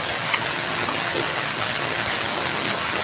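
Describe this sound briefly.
Steady rushing of a forest stream.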